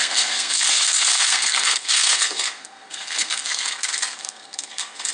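Irregular rustling and crinkling handling noise that starts abruptly, with short breaks about two and a half and four and a half seconds in.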